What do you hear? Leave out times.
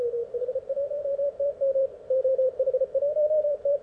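Morse code (CW) signal received on an Elecraft K1 QRP transceiver on 20 metres: a single tone keyed on and off in dots and dashes.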